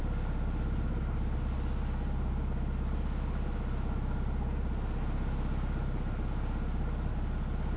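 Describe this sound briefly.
Sailboat's engine running steadily at low revs, a deep even drone.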